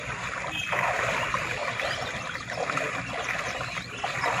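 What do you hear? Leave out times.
Water sloshing and splashing as two people wade through waist-deep water, pushing a hand net along.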